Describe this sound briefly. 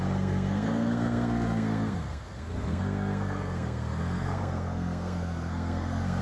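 Can-Am Renegade X mr 1000R ATV's V-twin engine revving hard as it is driven through deep bog water, its pitch rising and falling.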